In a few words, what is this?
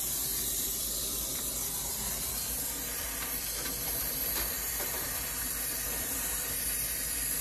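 brazing torch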